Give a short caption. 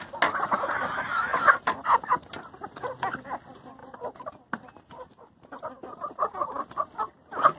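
A flock of chickens clucking as they feed.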